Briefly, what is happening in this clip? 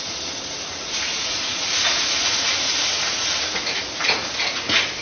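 Chanterelles frying in oil in a hot pan.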